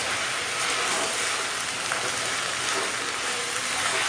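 Stir-fried vegetable hakka noodles sizzling quietly and steadily in a non-stick pan as they are stirred with a wooden spatula.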